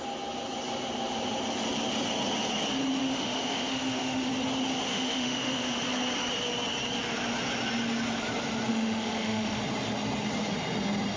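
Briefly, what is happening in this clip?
Thameslink Class 700 electric multiple unit running past along the platform: a steady rush of wheels on rail with an electric whine that slowly falls in pitch.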